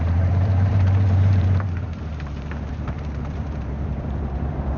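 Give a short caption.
Railway rotary snow blower running on diesel power through hard-packed snow: a steady deep engine drone under a rush of blown snow.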